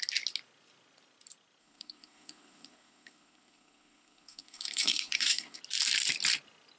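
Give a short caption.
Wooden, coconut-shell and seed beads of a chunky necklace clacking and rattling together as it is handled and set down. The clatter comes in three bursts.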